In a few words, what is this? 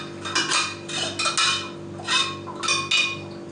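spoon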